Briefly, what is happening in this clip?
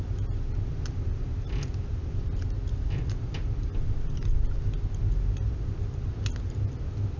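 Chain-linked steel handcuffs clinking and rattling while a bobby pin is worked in the keyhole, with scattered small metallic clicks and scrapes, over a low steady hum.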